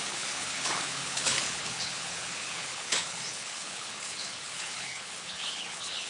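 Street ambience on a walk: a steady hiss of background noise, with a low hum for the first couple of seconds and two sharp clicks, about one and a half and three seconds in.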